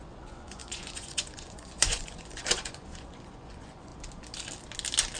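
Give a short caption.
Foil trading-card pack wrappers (2021 Upper Deck Goodwin Champions) being torn open and crinkled by hand: scattered sharp crackles and rustles.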